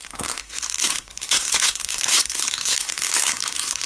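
Black foil blind bag crinkling in irregular bursts as it is pulled from a cardboard mystery-box and squeezed in the hands.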